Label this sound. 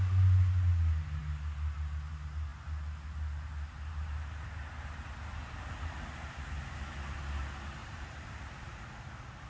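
vehicle engine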